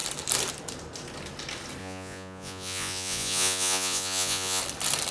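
Jewellery pouch rustling and crinkling as it is handled and opened, with many small crackles. It eases off about half a second in, then picks up louder again.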